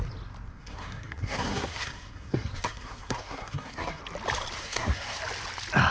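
A hooked musky thrashing and splashing at the water's surface during the fight, in short irregular splashes, with a louder one just before the end.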